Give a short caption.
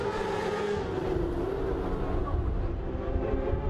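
Racing sidecar engines running at high revs on the circuit. The pitch climbs through the gears and drops again and again.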